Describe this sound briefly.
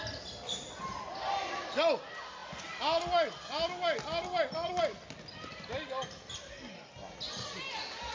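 A basketball bouncing on a hardwood gym floor during play, repeated thuds with the echo of a large gym, with voices calling out over it.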